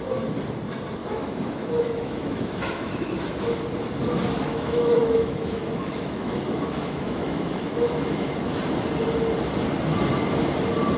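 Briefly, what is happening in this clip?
NYC subway rail adhesion train (stainless-steel R32-type cars) entering an underground station and running past along the platform. It grows louder as it comes in, and a wavering tone comes and goes over the rumble of the cars.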